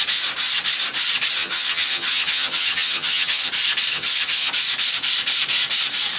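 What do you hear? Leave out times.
Fast, even back-and-forth abrasive rubbing on the wooden clock case.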